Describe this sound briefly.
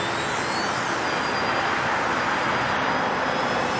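Durafly T-28 V2 electric RC model plane flying, its brushless motor and propeller making a steady whine with high tones that slowly rise and fall as it passes.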